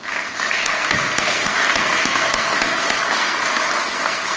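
Audience applauding, building up over the first second and starting to fade near the end.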